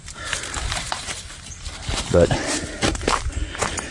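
Footsteps on leaf-littered dirt ground: a few faint, scattered steps with light rustling.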